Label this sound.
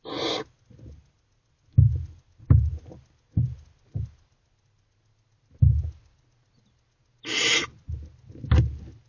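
barn owlet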